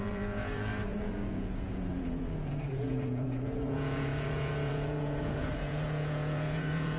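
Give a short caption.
Spec Miata race car's four-cylinder engine running hard and steady.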